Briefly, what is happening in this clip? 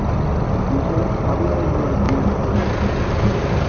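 Steady low rumble of road traffic.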